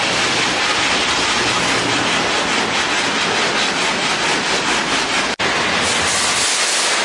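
Hand sanding on a car body: steady hissy rubbing with faint, evenly repeated strokes. A sudden break near the end, then brighter bursts of hiss.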